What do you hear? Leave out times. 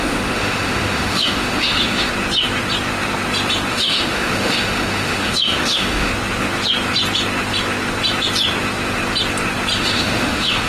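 House sparrows chirping.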